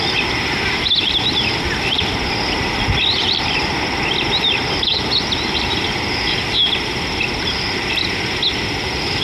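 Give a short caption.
Wild birds chirping in short, scattered calls over a steady high insect drone and low outdoor background noise.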